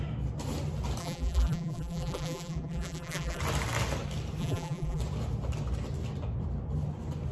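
Rustling and crinkling of packing material as it is handled and pulled out of a cardboard shipping box, in an irregular run of small noises.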